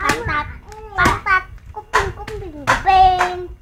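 Young children clapping their hands about once a second while chanting in high voices, with one long held note near the end.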